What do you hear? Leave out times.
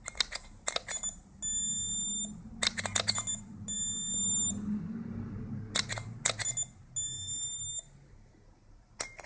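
Canon Speedlite flash units being fired again and again through a DIY flash switch.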